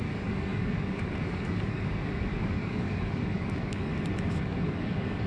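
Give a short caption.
Airliner's engines running at low, steady power, heard inside the cabin as the plane taxis.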